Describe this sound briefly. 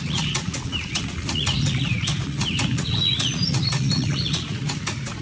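Water running and splashing over a small model watermill on a garden stream, with a fast, continuous clicking clatter. Birds chirp now and then over it.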